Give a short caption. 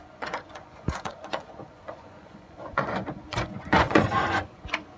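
Scattered clicks and knocks as a server motherboard is worked loose and lifted out of its metal chassis.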